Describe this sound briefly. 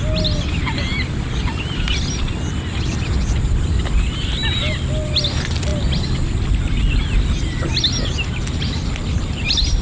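Many small birds chirping and calling in short, scattered chirps, over a steady low rumble and a faint high steady hiss.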